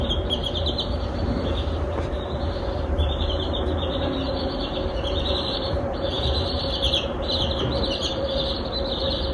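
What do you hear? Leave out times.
Baby chicks peeping.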